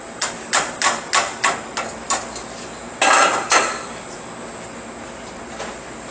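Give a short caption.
Stainless steel saucepans and a metal ladle clanking and knocking against each other in irregular clusters of sharp clinks.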